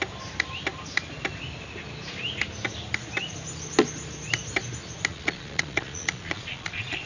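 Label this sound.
starter relay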